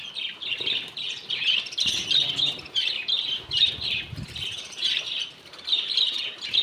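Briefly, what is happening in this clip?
A flock of budgerigars chattering without pause in quick, high chirps, with wings fluttering in a wire-mesh carrier. A few dull thumps come through.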